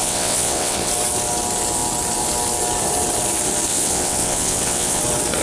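Steady roar of an outdoor propane burner under a saute pan, with perch fillets and red peppers sizzling in the hot oil.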